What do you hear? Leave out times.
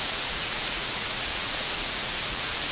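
Steady hiss of recording noise, even and unchanging, with no other sound on top of it.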